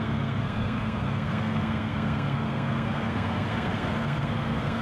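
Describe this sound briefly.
Diesel engines of John Deere tractors and a self-propelled forage harvester running under load in a steady drone, the engine tones shifting slightly in pitch.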